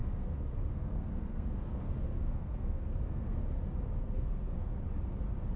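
Scania S770 truck's V8 diesel running at a steady cruise, heard inside the cab as an even low rumble mixed with road noise.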